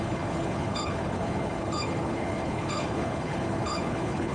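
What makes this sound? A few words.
nerve stimulator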